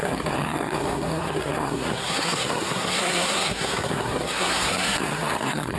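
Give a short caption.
DJI Phantom quadcopter's electric motors and propellers running in flight, heard from the camera on the drone itself.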